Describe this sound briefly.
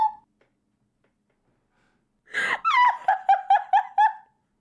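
A person's high-pitched wheezing laughter.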